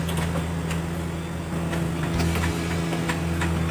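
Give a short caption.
A hand screwdriver turning screws through a metal folding bracket into plywood: scattered small clicks and ticks.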